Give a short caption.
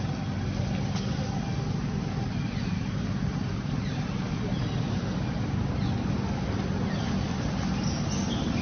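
Steady low engine hum.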